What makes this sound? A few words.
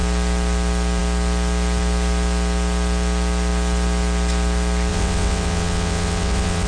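mains hum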